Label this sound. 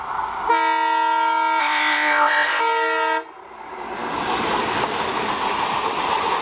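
diesel locomotive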